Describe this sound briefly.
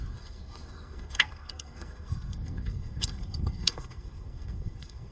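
A few sharp metallic clicks and taps as a wrench and socket extension are worked by hand to tighten a spark plug, over a steady low rumble.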